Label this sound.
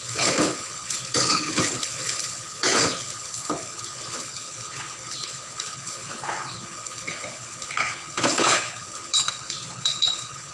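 frying pan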